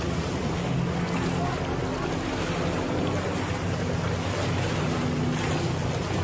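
Distant motorboat engine running steadily, with wind noise on the microphone.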